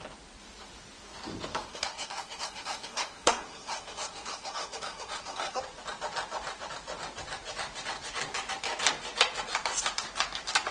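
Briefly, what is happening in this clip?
A sheet of paper rustling as it is handled.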